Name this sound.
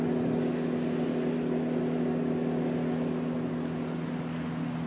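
freight train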